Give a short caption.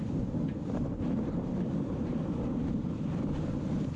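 Loud, steady wind buffeting the microphone of a camera riding on a plastic sled towed over snow. Under it the sled's bottom hisses and scrapes across the snow.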